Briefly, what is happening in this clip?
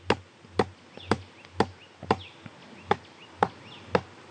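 Wooden stakes being driven into the ground with a wooden mallet.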